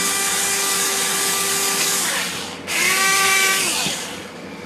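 Small cordless drill with a 1/16-inch bit drilling a hole in a drone frame plate. The motor whines steadily for about two and a half seconds and winds down, then a second, shorter run of about a second winds down too.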